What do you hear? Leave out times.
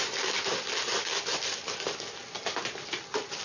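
Plastic bubble mailer crinkling and rustling in a run of irregular crackles as it is pulled open and handled.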